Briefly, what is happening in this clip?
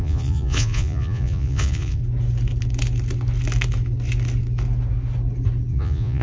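A dyed blue gym chalk block crushed by hand into a heap of broken chalk.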